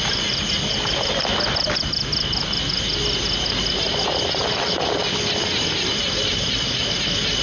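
Crickets and other night insects chirping, one in an even, rapid pulsing trill over a steady high drone. A few soft knocks come about one and a half seconds in, and a single sharp click about four and a half seconds in.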